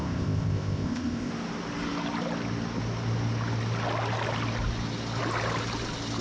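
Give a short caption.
Running water of a shallow, clear river flowing over rocks, with a steady low hum underneath.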